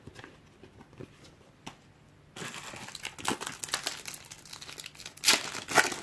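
A few faint taps of trading cards being handled, then, from about two and a half seconds in, the crinkling and tearing of a foil Panini trading-card pack being opened by hand, loudest near the end.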